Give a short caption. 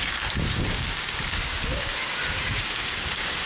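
Heavy rain pouring steadily onto concrete floors, lanes and rooftops.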